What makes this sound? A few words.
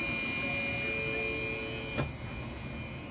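train door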